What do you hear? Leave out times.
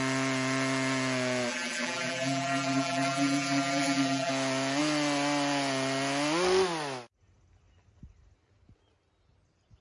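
Poulan Pro 18-inch two-stroke chainsaw cutting into a log at high revs, its pitch dipping and recovering as the chain bites into the wood.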